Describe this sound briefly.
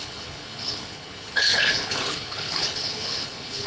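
Paper handling: folded paper petals rustling and crinkling as they are pressed onto a paper-wrapped stick, with a few sharp clicks.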